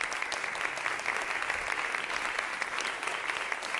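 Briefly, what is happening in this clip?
Audience applauding as performers come on stage.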